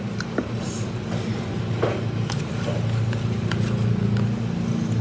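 A plastic spoon scrapes and clicks against a paper takeout box as rice is scooped up and eaten, with a few sharp clicks scattered through. A steady low hum runs underneath.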